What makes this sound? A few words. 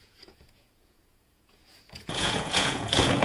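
water pouring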